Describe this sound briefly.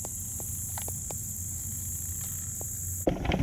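Steady high-pitched buzzing of insects, with a few faint ticks.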